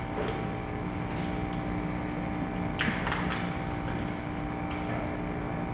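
Steady electrical hum of a microphone and PA system, with a few short knocks and rubs about three seconds in as the podium microphone on its stand is handled and adjusted.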